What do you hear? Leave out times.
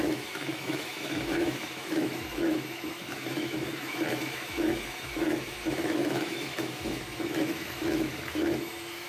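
Electric hand mixer running, its twin beaters whipping cake batter in a bowl, with frequent clatters of the beaters knocking against the side of the bowl.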